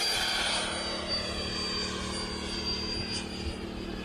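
The 12S electric ducted fan of a HSD Jets Super Viper RC jet whining steadily in flight, growing fainter as the jet moves away.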